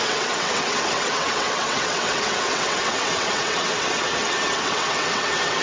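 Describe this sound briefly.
Combine harvester running steadily as it cuts rice, a constant mechanical noise.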